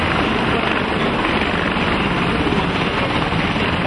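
Military helicopter hovering overhead: steady rotor chop over a constant rushing noise.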